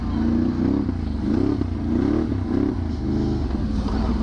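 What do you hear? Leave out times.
Can-Am Renegade 1000 XXC ATV's V-twin engine running on a trail ride, its pitch rising and falling over and over as the throttle is opened and eased off.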